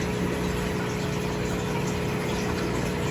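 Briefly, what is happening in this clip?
Aquarium pump running: a steady low hum under an even rush of moving water.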